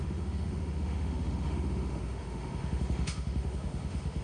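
Street traffic: motor vehicle engines rumbling close by, with one brief sharp high click about three seconds in.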